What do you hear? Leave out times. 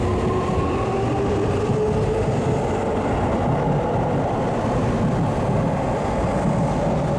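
Seibu 6000 series electric train accelerating away from a platform.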